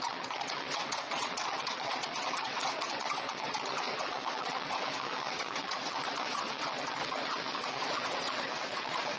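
Clip-clop of several shod horses walking on a wet paved street, many hoofbeats overlapping. The hoofbeats grow sparser and quieter in the second half.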